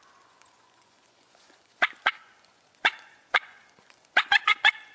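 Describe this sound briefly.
Turkey mouth call worked close by as hen talk: a few sharp single clucks.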